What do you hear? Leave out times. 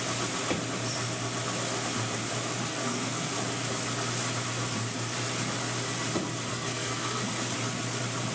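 Oil-water separator rig running, its water-well pump pushing the oil and water mix through with a steady low mechanical hum.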